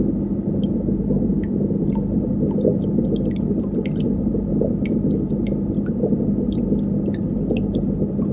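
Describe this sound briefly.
Steady low hum with water bubbling and many small scattered clicks, the running sound of an aquarium's pumps and filtration.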